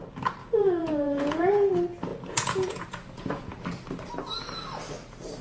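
A young child's drawn-out vocal sound, dipping then rising in pitch, about half a second in. Then small clicks and taps of plastic toy eggs and playset pieces being squeezed and handled.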